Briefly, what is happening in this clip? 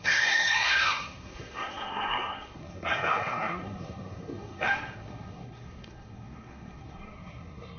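Domestic animal calls, of the kind of a dog barking and a rooster crowing.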